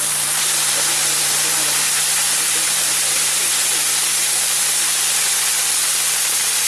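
Steady, loud hiss of firework fountains spraying showers of sparks from a castillo, a cane fireworks tower.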